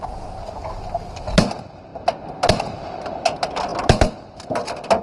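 Shotgun blasts, four in all: one about one and a half seconds in, another a second later, then two almost together near the end, with lighter clicks and knocks between them.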